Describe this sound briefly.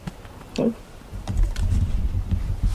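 A cat moving and rubbing right beside the microphone.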